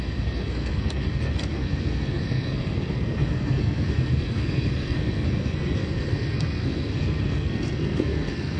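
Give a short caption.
Freight train's tank cars and container flatcars rolling past, loud and steady.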